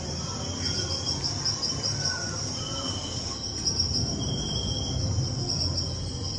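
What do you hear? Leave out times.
Steady cricket-like chirring, a high, rapidly pulsing trill that runs on without a break, over a low background hum.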